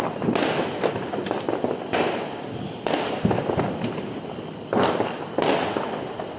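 Aerial firework rockets bursting overhead: four loud sharp bangs, irregularly spaced a half-second to a few seconds apart, with a scatter of smaller crackling pops in between.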